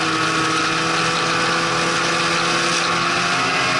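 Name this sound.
snowmobile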